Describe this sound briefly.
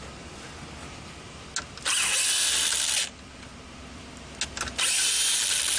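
Cordless power driver spinning out two 7mm bolts from the top of a dash trim bezel.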